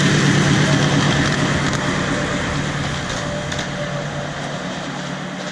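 Ride-on miniature-railway diesel-outline locomotive passing close by on ground-level track: a steady mechanical drone, loudest about half a second in, then gradually fading as it moves away.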